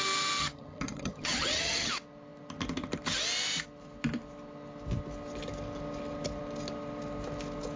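Power drill-driver backing out the three Phillips-head screws that hold a speaker's tweeter: three short whirring runs of about a second each, the motor's pitch bending as it spins up and slows, with small clicks in between.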